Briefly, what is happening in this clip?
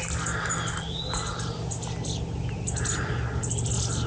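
Wild birds calling in woodland.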